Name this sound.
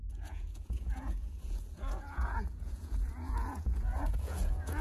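monster growl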